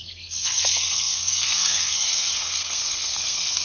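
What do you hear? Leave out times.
Birds chirping faintly.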